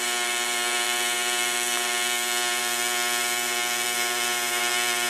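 AC TIG welding arc on aluminum buzzing steadily at just over 100 amps while a bead joins a thick aluminum piece to a thin one.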